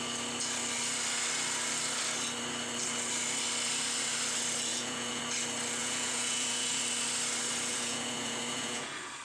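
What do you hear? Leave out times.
A few light knocks.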